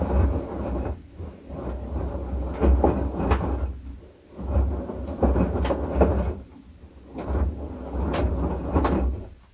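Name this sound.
washing machine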